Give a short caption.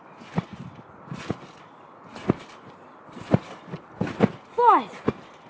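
Irregular thumps and knocks of a person's footsteps and landings close to the microphone.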